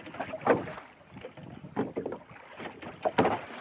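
Sea water slapping and swishing against the side of a small open boat, in irregular bursts, with wind buffeting the microphone.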